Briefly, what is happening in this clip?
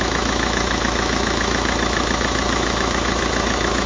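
Peugeot 2.0 HDi diesel engine idling steadily with a fast, even clatter, the AC compressor engaged and the condenser fan off.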